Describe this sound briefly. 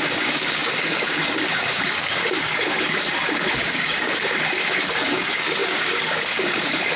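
Steady trickling of running water.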